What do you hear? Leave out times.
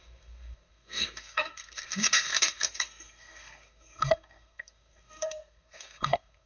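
Scattered kitchen clinks and taps of glass and utensils.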